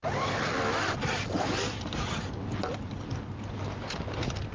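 Rustling and rubbing handling noise, with one sharp click a little past halfway and a few fainter ticks after it.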